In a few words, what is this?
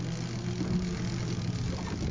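outboard motor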